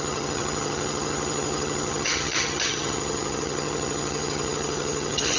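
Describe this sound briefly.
Small handheld disc grinder grinding weld seams flush on a steel headlight bucket.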